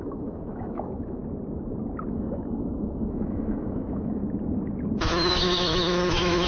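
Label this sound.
nature sounds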